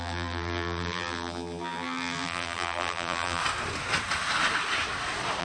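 A Peugeot 208 rally car's engine revving, its pitch rising steadily for about two and a half seconds, then cut off abruptly by a rough, rushing noise with no clear engine note.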